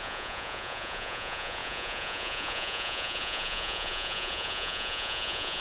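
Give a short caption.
Water rushing steadily over a low, rocky cascade a few feet high, with a chorus of cicadas droning above it in two long swells.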